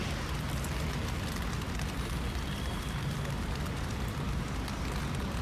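Steady rain pattering on an open umbrella and the car, with many fine drop ticks over a steady low rumble.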